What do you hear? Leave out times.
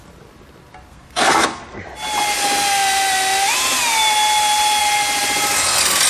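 Cordless drill boring a small pilot hole through a Jeep's steel frame rail: a couple of short bursts on the trigger.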